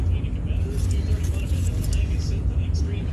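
Steady low hum of the room with a few faint light clicks of a metal carburetor being handled and turned in the hand.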